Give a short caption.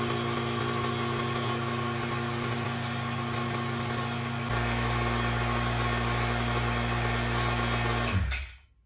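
Vacuum pump running with a steady hum while evacuating a bell jar.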